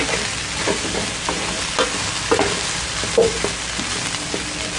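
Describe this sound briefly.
Charred corn kernels and diced carrots sizzling in a stainless steel pan while being stirred, with a steady sizzle and several sharp clicks and scrapes as the utensil strikes the pan.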